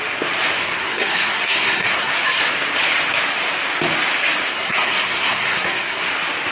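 Hand kneading soft semolina dough in a metal pot: irregular soft knocks and taps of hand and dough against the pot, the sharpest about three and a half seconds in, over a steady background hiss.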